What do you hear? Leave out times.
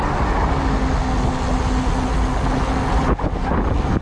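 Steady wind and road noise of riding an e-bike through traffic, heaviest in the bass, with a faint whine slowly drifting in pitch.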